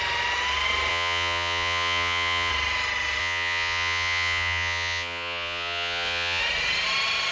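Electric rotary polisher with a foam pad running against car paint: a steady high motor whine that wavers slightly in pitch. Near the end the whine drops lower and climbs back up over a second or so as the motor speeds up again.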